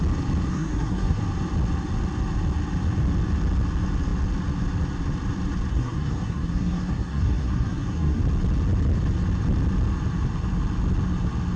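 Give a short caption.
Wind rushing over a motorcycle-mounted camera while riding, with the motorcycle's engine running underneath.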